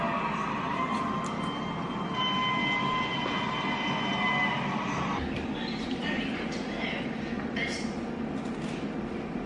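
Steady rumbling background noise with indistinct voices in it. A few held tones sound in the first half.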